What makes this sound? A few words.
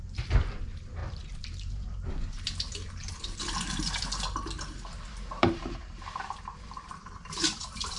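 water tap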